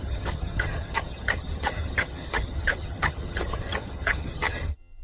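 Jogging footsteps on a road in a steady rhythm of about three steps a second, cutting off abruptly about four and a half seconds in.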